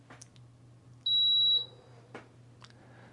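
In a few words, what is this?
power inverter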